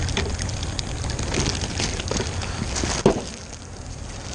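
Thin clear plastic bag crinkling and rustling as it is handled, with one sharp knock about three seconds in.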